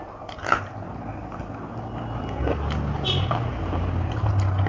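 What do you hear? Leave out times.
A person eating rice and chicken curry by hand, heard close up.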